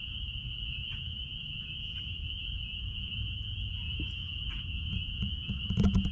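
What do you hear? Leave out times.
Spring peepers chorusing: a dense, steady, high-pitched wall of peeps with no break.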